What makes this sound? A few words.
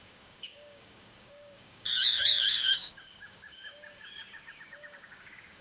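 flycatcher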